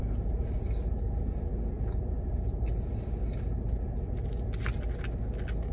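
Steady low rumble of a car cabin. A few faint clicks and scrapes of a metal fork against a plastic food tray come about four to five seconds in and again near the end.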